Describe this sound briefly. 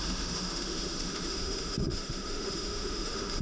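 Underwater sound picked up through a camera housing: water rushing and gurgling around the diver as he swims, with scattered clicks and knocks and a steady high hiss.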